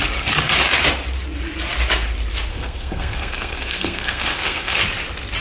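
Plastic wrapping film rustling and crinkling as it is handled, loudest in a short burst about half a second in, with scattered softer rustles after.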